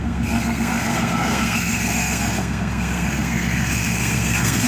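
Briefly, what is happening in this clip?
Sri Lanka Railways Class M2 diesel-electric locomotive running past at close range.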